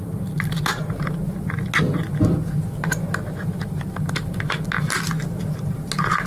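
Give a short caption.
Scattered sharp plastic clicks and taps from AAA batteries being pried out of a tight battery compartment in a small handheld device, over a faint low hum.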